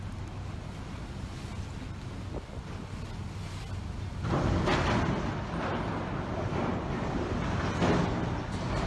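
Strong wind buffeting the microphone over a low rumble. About halfway through it turns louder and rougher, with several harsh surges, the loudest about three-quarters of the way in.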